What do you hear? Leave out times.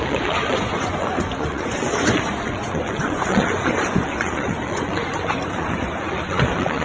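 Sea water lapping and splashing around kayaks by a rock wall, with steady wash and scattered small splashes and knocks of paddles.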